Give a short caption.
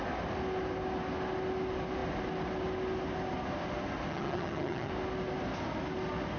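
Twilight Express sleeper train hauled by an EF81 electric locomotive rolling slowly past along the platform: a steady rumble of running gear with a constant hum and no break in the sound.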